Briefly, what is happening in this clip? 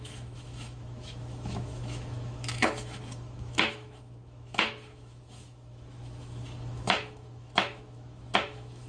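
Chef's knife chopping bell peppers on a plastic cutting board: sharp knocks of the blade in short runs of a few strokes, with pauses between runs. A steady low hum runs underneath.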